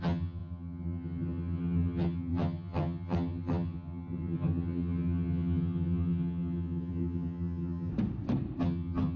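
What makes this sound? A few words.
hammer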